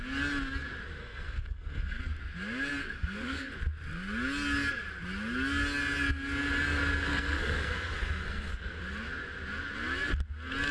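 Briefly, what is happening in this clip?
Racing snowmobile engine revved hard again and again.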